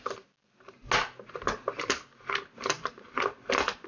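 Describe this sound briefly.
Plastic parts of a Dyson V15 Detect soft roller cleaner head being handled during reassembly. There is a knock.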